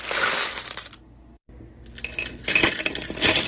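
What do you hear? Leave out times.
Tumbled stones and raw crystal pieces clattering and clinking against each other as a plastic scoop digs into a bin of them, in two long rattling bursts.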